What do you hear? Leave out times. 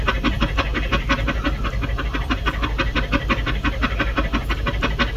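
Collie mother nursing her week-old puppies, panting fast and steadily; the panting is faint.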